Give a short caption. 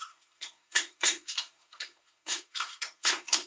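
Handheld resistance spot-welding gun working along a car's front panel.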